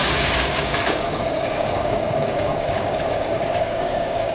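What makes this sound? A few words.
water flow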